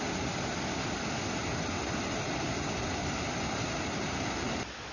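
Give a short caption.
Steady rush of water falling at the Giessbach Falls, in three takes joined by abrupt cuts. The first and last takes are loud.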